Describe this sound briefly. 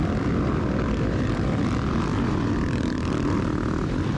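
Motocross bike engine running hard close up, its pitch rising and falling as the rider works the throttle and gears, over the engines of a pack of other dirt bikes racing nearby.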